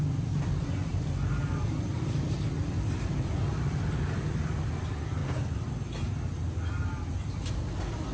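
Steady low engine rumble of vehicles running close by, with a few light clicks of chopsticks against ceramic bowls and faint voices in the background.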